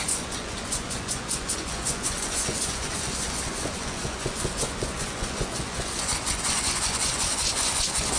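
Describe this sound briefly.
Powdered sugar and almond flour being sifted through a fine metal mesh sieve: quick, repeated scratchy strokes as the powder is worked through the mesh, with one sharper tap on the sieve.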